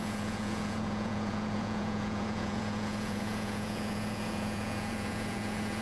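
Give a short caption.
Helicopter's engine and rotor noise heard inside the cabin in flight: a loud, steady drone with a constant hum.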